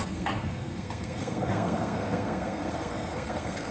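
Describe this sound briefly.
Glassblowing bench torch flame burning with a steady rush.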